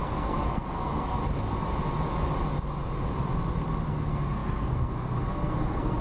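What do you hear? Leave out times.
Car engine heard from inside the cabin, working hard under throttle at high revs.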